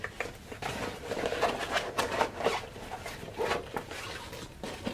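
Irregular rustling and crinkling as a pink Longchamp bag and the paper stuffing inside it are handled and turned over.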